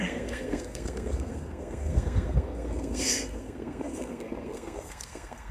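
Wind buffeting the phone's microphone in a snowfall: a steady low rumble with stronger gusts a little past one and a half seconds in, easing off near the end. A short hiss cuts through about three seconds in.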